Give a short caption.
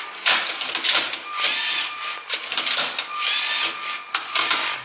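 LEGO SPIKE Prime Rubik's Cube solving robot at work: a rapid, irregular clatter of plastic clicks and knocks as its arm tips the cube and its turntable twists the layers.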